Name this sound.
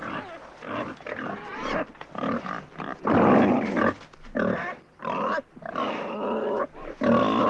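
wild boar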